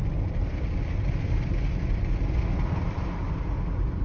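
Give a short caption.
Car driving at road speed.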